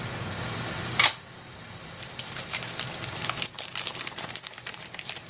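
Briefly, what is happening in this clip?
Metal clinks and knocks of a square camping pot and its lid on a gas stove, a few sharp ones spread through, over a steady hiss as the burner heats the water.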